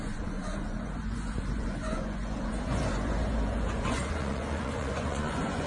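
Large Volvo wheel loader's diesel engine running hard under a heavy load, a steady low drone that gets a little louder about three seconds in.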